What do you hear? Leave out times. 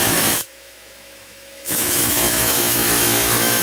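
Steel blade blank ground against a spinning electric grinder disc: a loud grinding hiss.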